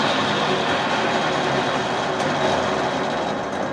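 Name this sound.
table saw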